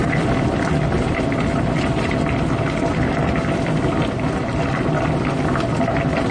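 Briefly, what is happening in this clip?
Ramen broth bubbling faintly in a stainless steel pot on an induction hob, a steady simmer with small scattered ticks.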